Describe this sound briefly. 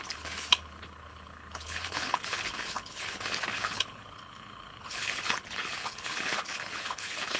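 Battery-powered Catch Me If You Can 2 cat toy running: its motor sweeps the wand around under the fabric cover with a scratchy, rattling rustle. It starts and stops several times with short pauses.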